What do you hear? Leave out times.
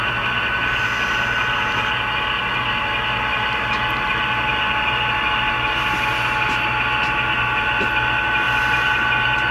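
HO-scale model Amtrak passenger train running steadily along the layout track: a constant mechanical hum with a steady whine over it and a few faint ticks.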